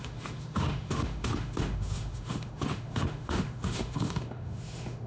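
A deck of reading cards being shuffled and handled, with quick irregular flicks and taps that thin out after about four seconds.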